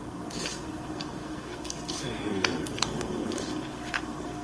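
A person chewing a mouthful of rice-noodle soup, with a few small clicks of mouth or utensils, over a faint steady hum. A faint low murmur comes in about two seconds in.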